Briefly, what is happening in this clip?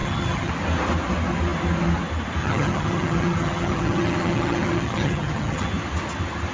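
Diesel engine and road noise of a state transport bus, heard from inside the cab.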